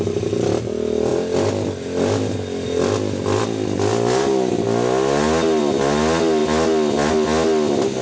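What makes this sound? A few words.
motorcycle engine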